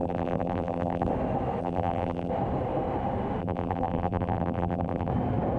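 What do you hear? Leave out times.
JR East 209 series electric train running, heard from inside the car.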